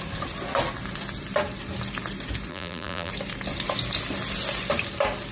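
Chopped garlic sizzling in hot oil in a pan while a wooden spatula stirs it, with a few sharp knocks of the spatula against the pan.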